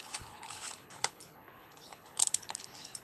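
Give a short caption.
Clear plastic pens being handled, clicking and knocking against each other in a scatter of small sharp clicks.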